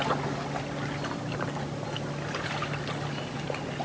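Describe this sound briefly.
Small lake waves lapping and splashing softly in irregular little slaps at the water's edge, with a faint steady low hum underneath.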